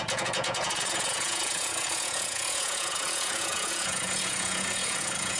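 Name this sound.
sawmill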